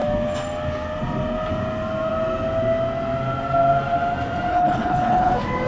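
Toyo Denki GTO-VVVF inverter and MT71 traction motors of a JR East E127 series electric train accelerating: a whine of several tones rising in pitch and getting louder, which drops about five seconds in and starts climbing again as the inverter changes its switching mode, over wheel and rail rumble.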